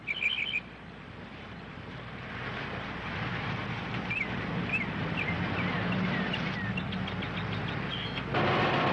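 Small birds chirping in short, high, falling calls over a low rumble that slowly grows louder. Near the end this gives way abruptly to the louder, steady rush of a car driving fast over dirt.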